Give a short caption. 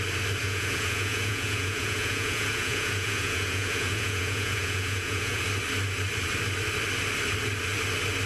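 Van's RV-9A light aircraft's piston engine and propeller droning steadily in flight, a constant low hum with a hiss of airflow over it.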